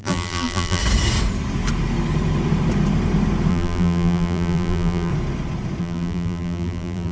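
A 1995 Nissan 240SX's 2.4-litre four-cylinder engine is cranked by the starter and catches within about a second, then runs at a steady idle that eases slightly lower near the end. Heard from inside the cabin.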